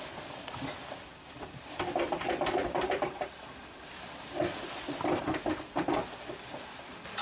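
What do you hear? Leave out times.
Irregular clanks, knocks and scrapes of hands and clothing against the steel bars of a cave gate, with rustling in between.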